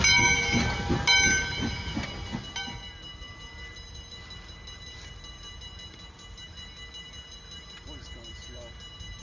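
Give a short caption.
Steam locomotive whistle blowing two long chime blasts.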